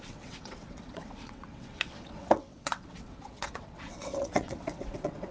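Several dogs crowding a bowl and biting and tearing at a raw whole chicken, with an irregular run of sharp clicks and knocks, the loudest about two and a half seconds in.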